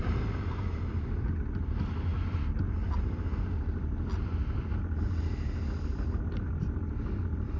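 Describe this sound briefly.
Boat motor running with a steady low drone, with a few faint knocks on the hull.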